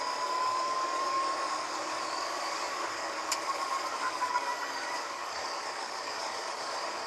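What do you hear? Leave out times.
Go-kart driving on a track, heard from on board: a steady whine that climbs in pitch as the kart speeds up and drops again as it slows, over an even rushing noise.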